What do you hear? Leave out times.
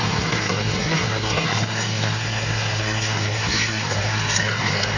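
Bulldozer's diesel engine running steadily under load while pushing soil.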